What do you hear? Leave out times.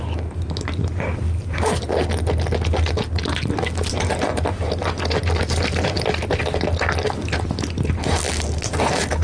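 Close-miked eating of raw red prawns and sea urchin roe: wet chewing, lip smacks and small crunches, one quick click after another.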